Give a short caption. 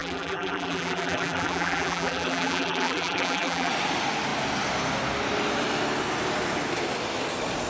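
Road traffic noise as a Mercedes-Benz Sprinter fire-brigade van drives past and pulls away through a junction.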